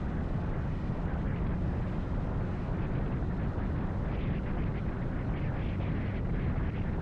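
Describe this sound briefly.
Motorcycle engine running on the road with wind rushing past, its pitch climbing slowly as the bike picks up speed.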